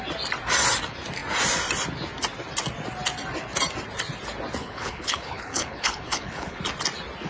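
A person eating close to the microphone: two short slurps about a second and one and a half seconds in, then chewing with sharp wet smacking clicks a few times a second.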